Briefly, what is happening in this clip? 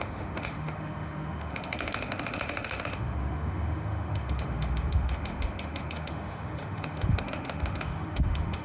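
Typing on a mechanical keyboard.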